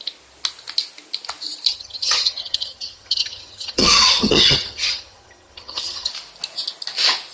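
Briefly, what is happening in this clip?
Small plastic toy figurine being pressed and fitted onto a clear plastic stand by hand: scattered light clicks and crinkly plastic rustling.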